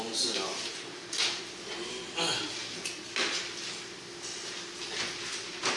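Light clacks and knocks of whiteboard markers and other small objects being handled at the board's tray, five or so separate hits a second or so apart.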